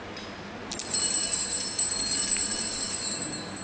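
Small altar bells struck sharply about a second in, ringing with several high tones that fade slowly, with a lighter second stroke partway through.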